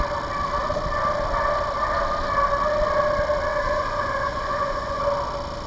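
Young Walker hounds baying as they run a deer, their voices blending into a faint, wavering chorus that fades near the end.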